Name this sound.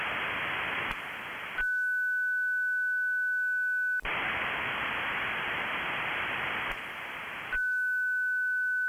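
ham radio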